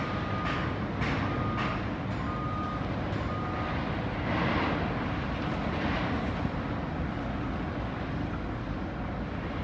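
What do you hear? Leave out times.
Wind buffeting a phone microphone hung in the open air from a crane hook, a steady low rushing rumble with occasional brief knocks.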